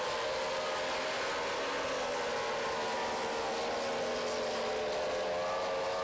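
Several Formula 3000 racing powerboats' outboard engines running flat out in a pack. Their whines overlap at slightly different pitches that drift gently down and back up, over the hiss of spray.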